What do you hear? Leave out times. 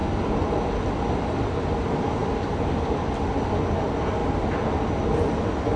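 Steady mechanical rumble of a long inclined moving walkway running.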